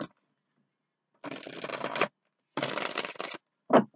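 A deck of tarot cards being shuffled by hand: two rustling bursts of shuffling, each just under a second, with a few light taps of the cards near the start and end.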